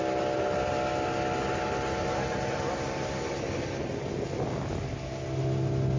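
Small outboard motor pushing an open boat at steady speed, with water rushing from the wake. The engine note thins out briefly about four and a half seconds in, then comes back strongly.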